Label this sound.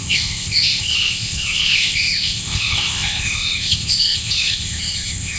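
animal calls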